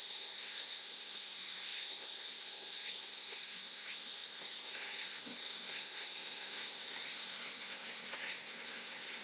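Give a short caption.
A loud, steady chorus of insects shrilling high in pitch, dropping in loudness in a few steps.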